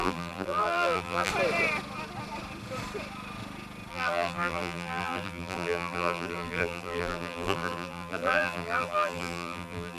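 Indistinct voices of people talking, no words clear, over a steady low hum.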